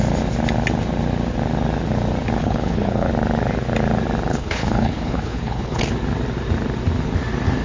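A kitten purring softly and steadily, with a few faint clicks.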